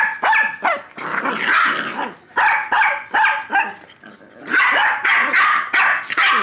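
Four-month-old silky terrier puppies barking, rapid high-pitched yaps in quick runs of several with short pauses between.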